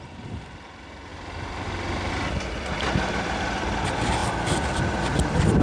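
Motorcycle running while riding along a road, with wind rushing on the microphone; the engine and wind grow louder over the first few seconds and then hold steady.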